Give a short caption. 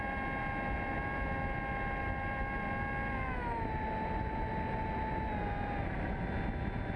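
Electric motor and propeller of a Hobbyking Bixler RC plane in flight, heard from a camera on its nose: a steady whine with wind rushing over the camera.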